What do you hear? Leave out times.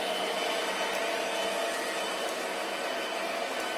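An MTH RailKing SD70ACe O-gauge model diesel locomotive running with its train on three-rail track: a steady whir of motors and wheels on rail, mixed with the model's recorded diesel engine sound.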